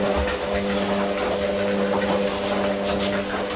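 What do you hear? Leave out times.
A steady hum of several held tones runs throughout, with faint rubbing as a cloth is wiped over wall tiles.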